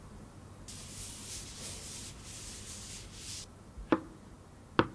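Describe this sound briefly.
Cloth-gloved hands handling a smartphone and its cardboard packaging: a soft rubbing hiss.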